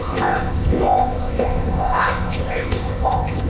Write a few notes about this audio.
Birdsong, Morning at Park, Many older people are sports and chat, Binaural recordings